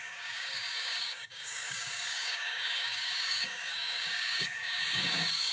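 Several young parrot chicks giving their begging calls together as a steady, noisy chorus that breaks off briefly a couple of times.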